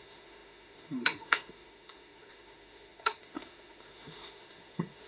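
Metal forks and a spoon clinking against dinner plates while eating: a handful of short sharp clinks, two about a second in, two more a little after three seconds, and one near the end, with quiet between.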